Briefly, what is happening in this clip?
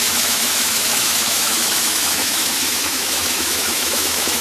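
Small rocky mountain stream running steadily over stones.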